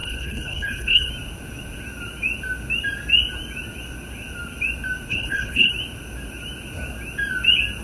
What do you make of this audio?
Soundscapes > Nature
Sitting on the back deck in the big island of Hawaii recording the night sounds. Recorded on my phone.